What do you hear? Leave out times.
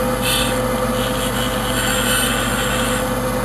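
Bandsaw running with a steady hum, its blade nibbling small cuts into a wooden board; short hissing bursts of cutting come through.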